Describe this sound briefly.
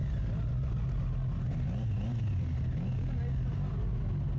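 Sport motorcycle engine running steadily at low revs as the bike rolls slowly, with voices in the background.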